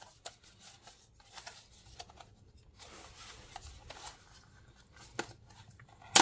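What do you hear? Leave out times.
Handling noise.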